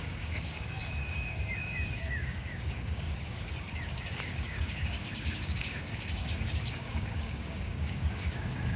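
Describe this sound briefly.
Puppies play-fighting.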